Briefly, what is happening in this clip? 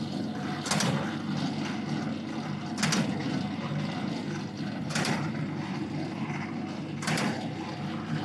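Automatic fried dough twist machine running with a steady low motor hum.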